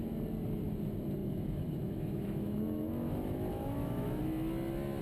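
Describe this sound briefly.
Lamborghini Gallardo's V10 engine, heard from inside the cabin, driven hard on a track: it climbs in pitch under full acceleration and falls back as the driver shifts or lifts, several times over.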